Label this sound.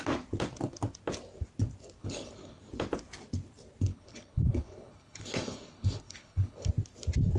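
ink dauber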